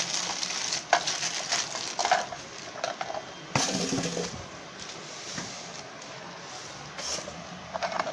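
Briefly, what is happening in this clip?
Plastic bag crinkling and rustling as a sewing-machine foot pedal and its cord are unwrapped, with scattered clicks and knocks of handling.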